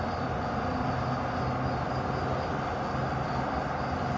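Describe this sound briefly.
Autumn insects singing a continuous high, slightly pulsing trill, over a steady low rumble.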